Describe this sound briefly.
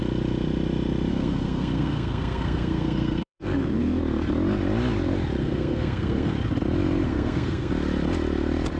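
Dirt bike engine running and revving up and down with the throttle while riding trail, with clatter from the bike over rough ground.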